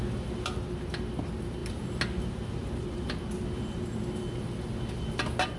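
A few light clinks of a ladle and utensils against stainless steel pots as food is ladled into a paper bowl, two close together near the end being the loudest, over a steady low background rumble.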